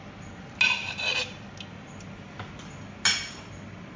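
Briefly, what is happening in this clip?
A metal serving spoon clinking against the cooking pot and a ceramic bowl while curry is served.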